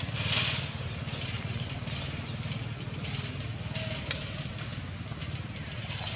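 Outdoor ambience: a steady low rumble with scattered faint rustles and crackles, and one sharp click about four seconds in.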